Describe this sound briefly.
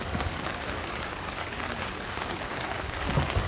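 Steady rain falling, an even hiss.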